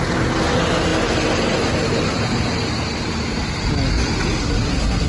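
Road traffic: a steady low rumble of motor vehicles running nearby.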